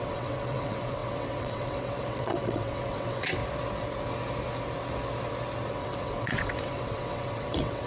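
Four light clicks and taps from a glue pen and tweezers handling a paper die-cut on a cutting mat, the sharpest about three and a half seconds in. They sound over a steady low hum.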